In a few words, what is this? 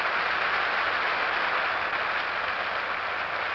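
applause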